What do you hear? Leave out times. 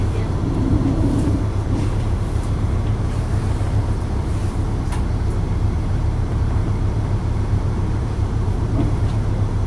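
Inside the cabin of a 2004 Neoplan AN459 articulated bus, its Caterpillar C9 diesel engine running at idle with a steady low hum. A few brief clicks and rattles come through the body.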